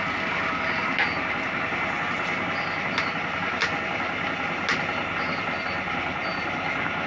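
Steady machine hum, with four sharp clicks a little over a second apart; the first click is the loudest.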